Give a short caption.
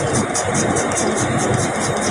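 Soft 8B graphite pencil shading on paper: a steady scratchy rasp made of rapid short back-and-forth strokes.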